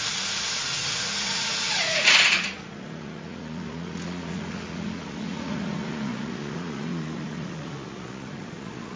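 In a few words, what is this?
electric drill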